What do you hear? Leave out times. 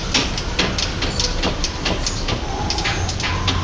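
Ratchet wrench clicking in long runs of quick ticks as bolts are worked during an alternator change, over a steady low hum.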